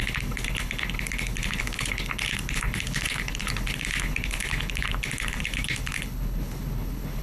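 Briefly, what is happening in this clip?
Typing on a TKD Cycle 8 mechanical tenkeyless keyboard.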